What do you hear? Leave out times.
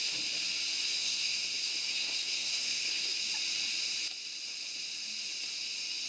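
Dental suction tube hissing steadily as it draws off sodium hypochlorite irrigant during root canal cleaning. Its level drops abruptly a few times.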